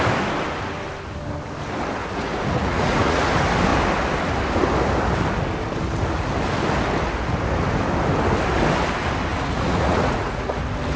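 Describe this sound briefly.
Small waves washing onto a sandy shore, swelling and receding in repeated surges, with wind on the microphone.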